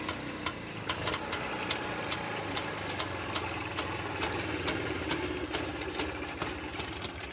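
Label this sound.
motorcycle engine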